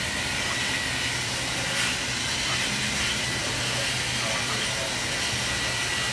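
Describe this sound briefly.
Steady hiss of room tone with a faint low hum and no distinct event.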